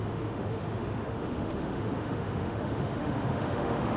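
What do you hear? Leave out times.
Street traffic: a car's engine and tyres growing louder as it approaches and drives past close by.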